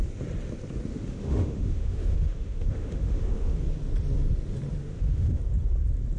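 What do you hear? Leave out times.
Wind buffeting a GoPro Hero5 Black's microphone on the slope, a heavy low rumble throughout.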